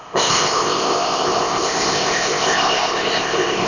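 Handheld hair dryer blowing steadily while drying hair, with a brief drop in its sound just after the start.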